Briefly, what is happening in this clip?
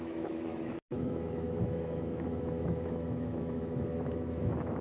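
A speedboat's 75-horsepower outboard motor running steadily at cruising speed, a constant engine hum with rushing wind and water.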